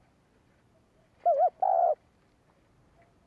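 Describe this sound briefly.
Spotted dove cooing.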